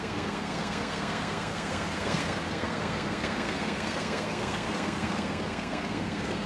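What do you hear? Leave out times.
Steady wash of sea water with wind on the microphone, over a low steady hum.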